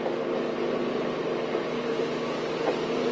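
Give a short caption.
Train in motion heard from on board: a steady running hum with engine tones that drift slowly in pitch, and a few faint clicks from the wheels on the rails.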